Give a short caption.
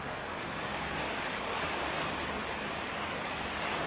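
Sea waves washing against the harbour shore, with wind on the microphone.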